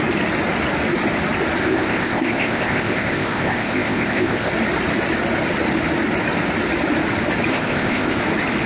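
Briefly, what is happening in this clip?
A shallow rocky stream trickling and flowing steadily, with a few small clicks along the way.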